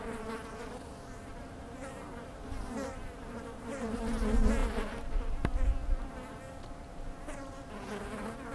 neoscenes: flies on a dead rattlesnake